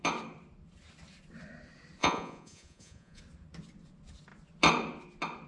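Light taps of a hammer's wooden end on a piston crown, driving the piston and its new rings out of a ring compressor into the cylinder bore of a Minneapolis Moline U302 engine. Five taps, two close together, one alone, then two more, each with a short metallic clink.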